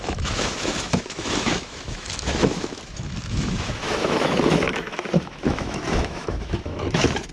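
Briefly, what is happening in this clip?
Irregular clattering and clinking of hard objects knocking together.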